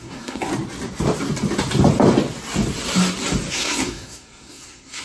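Plastic bag rustling and a cardboard box scraping as a boxed guitar in its plastic wrapping is lifted out, with one sharp knock about one and a half seconds in, then quieter handling near the end.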